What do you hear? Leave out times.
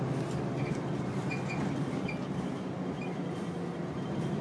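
Interior sound of a 2017 Nova Bus LFS diesel city bus under way: its Cummins L9 engine and Allison six-speed automatic running steadily, with road noise.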